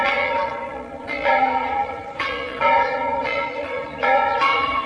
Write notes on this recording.
church bells from the top of the hill heard from the valley below, birds